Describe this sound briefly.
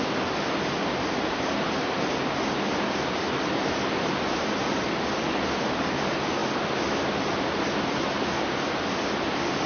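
Steady rush of river water pouring over a weir in a white-water cascade.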